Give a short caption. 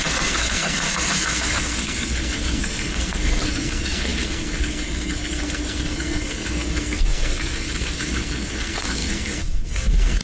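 Tape recorder rewinding at high speed: a steady motor hum under loud tape hiss with rapid fine ticking.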